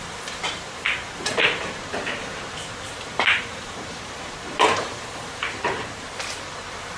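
Pool shot: the cue tip strikes the cue ball, followed by a string of sharp clicks as balls hit each other, knock against the cushions and drop into a pocket. The clicks are spread over about six seconds, the loudest in the middle.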